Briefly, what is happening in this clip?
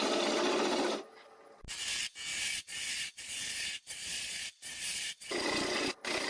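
Bowl gouge cutting into a spinning fruitwood bowl blank on a wood lathe, hollowing out the centre.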